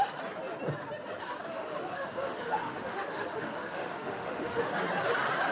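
Studio audience laughing, a steady wash of laughter that swells a little toward the end.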